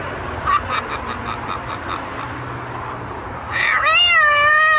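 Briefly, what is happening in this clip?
Green-winged macaw giving three loud, drawn-out clear calls.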